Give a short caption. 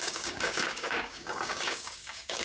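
Sheets of A4 office paper being leafed through and turned one after another, rustling and crinkling in irregular bursts. The paper is dented and torn by bullet impacts.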